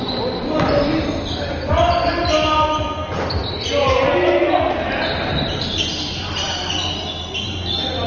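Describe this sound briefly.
Basketball game sound echoing in a gymnasium: a ball bouncing and players calling out on the court.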